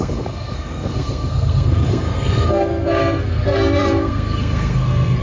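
Freight locomotive horn sounding two short blasts about three seconds in, over the low running noise of the approaching train, which grows louder partway through.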